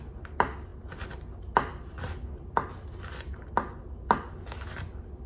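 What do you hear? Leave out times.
Chef's knife roughly chopping macadamia nuts on a bamboo cutting board: irregular knocks of the blade on the board, a handful of them sharper and louder, over a low steady hum.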